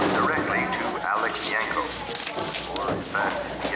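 Indistinct chatter of many children's voices overlapping, with a few sharp knocks among it.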